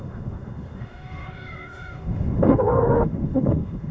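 Raised voices calling out on a soccer field: a high, held call lasting about a second, then a louder, closer burst of voice just past the middle, over a steady low rumble of wind on the microphone.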